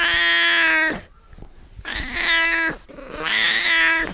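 Cat meowing three times, long calls of about a second each held at a steady pitch, as the voice of a clay cat puppet.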